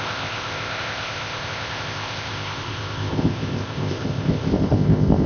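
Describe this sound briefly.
A car engine idling steadily.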